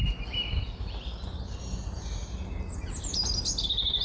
Soundscapes > Nature
Spring Birdsong & Wind
I'm not sure exactly what birds are calling here, but on the day I saw a lot of blue tits, robins, and blackbirds (UK)
birds, birdsong, blackbird, forest, nature, robin, spring, summer, wind